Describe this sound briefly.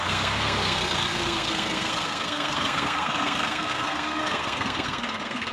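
Diesel farm machinery running steadily at close range: a tractor beside a working corn harvester.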